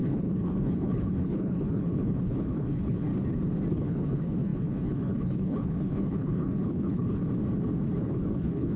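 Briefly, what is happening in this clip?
Cabin noise of an Airbus A330-300 with Rolls-Royce Trent 772B turbofans at takeoff thrust during the takeoff roll, liftoff and climb-out: a loud, steady rumble with a steady whine above it.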